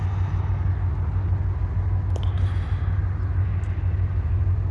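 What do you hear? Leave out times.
Diesel engine of a Conrail freight locomotive running with a steady low rumble, the train getting under way from a dead stop.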